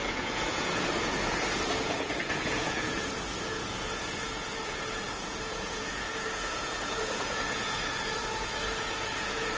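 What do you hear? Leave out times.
Long freight train of container and trailer-carrying wagons rolling past.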